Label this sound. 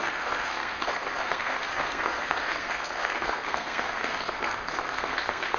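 applause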